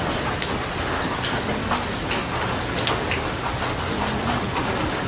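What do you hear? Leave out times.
Steady rain falling, a constant hiss with many separate drops ticking through it.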